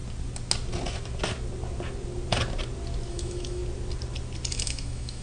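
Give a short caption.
Utility knife (box cutter) slitting the seal of a cardboard box: scattered scratchy cuts, clicks and taps as the blade, box and knife are handled.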